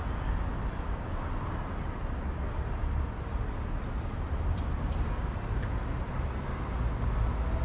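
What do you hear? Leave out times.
Urban road traffic: a steady low rumble of cars passing along the street.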